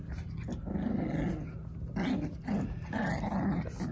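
Puppies play-fighting, one or both giving a series of short, low growls in separate bursts.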